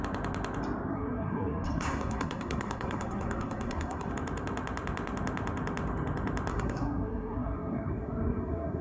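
Pulsed laser welder on a mould-repair machine firing a rapid, even train of sharp clicks, one click per laser pulse as each weld spot is laid. The clicks pause briefly about half a second in, then stop about two-thirds of the way through. A steady machine hum runs underneath.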